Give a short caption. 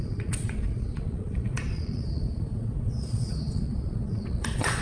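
Light metal clicks and taps as a car turner's replacement wheel and its bolt are handled and seated in the drive-unit bracket.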